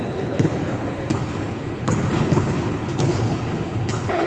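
Volleyball rally in a large gym: a string of sharp hits and thuds as the ball is struck and lands, over the steady noise of players moving on the court. A held pitched sound comes in near the end.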